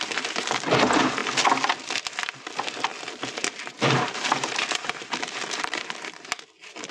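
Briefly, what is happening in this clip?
Hands crushing and crumbling handfuls of hard pink-dyed gym chalk chunks: a dense run of crunching and crackling, with a couple of short pauses between handfuls.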